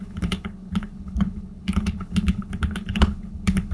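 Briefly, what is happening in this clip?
Computer keyboard being typed on in irregular runs of keystrokes, played as keyboard ASMR, over a steady low hum.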